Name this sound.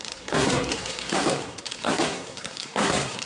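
fireworks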